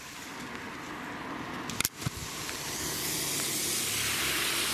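Car tyres hissing on a wet road as the car approaches, the hiss swelling steadily. Two sharp clicks come about two seconds in, and a low steady engine hum joins from about three seconds.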